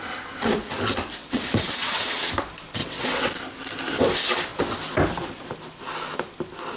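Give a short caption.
Packing tape on a cardboard box being slit with a knife and the cardboard flaps pulled open: irregular scraping, tearing and rustling with a few sharp knocks.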